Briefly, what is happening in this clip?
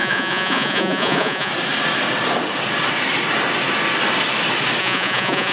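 Sawmill machinery running: chain and belt lumber conveyors and processing machines make a continuous loud clattering din.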